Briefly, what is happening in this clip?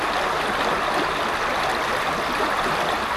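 Small woodland stream flowing over rocks, a steady, even sound of running water.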